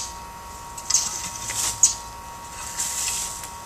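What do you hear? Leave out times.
Rake tines scratching through dry grass and brush on hard ground, about five strokes, each a short scratchy rustle with the odd sharp click.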